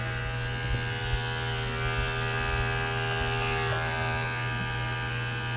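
HOLDOG electric pet hair clipper running with a steady buzz while shaving the fur between a puppy's paw pads.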